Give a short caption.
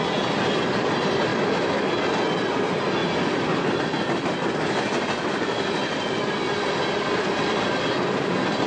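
A coal train's gondola cars rolling past, their steel wheels running steady and loud on the rails.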